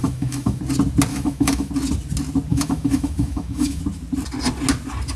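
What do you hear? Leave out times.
Scattered small clicks and scrapes of a screwdriver turning a bumper screw while pliers grip the fastener to stop it spinning, metal tool tips on plastic.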